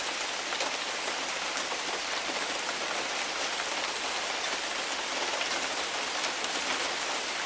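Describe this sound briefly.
Steady rain falling on jungle foliage: an even hiss with scattered sharper drop taps on the leaves.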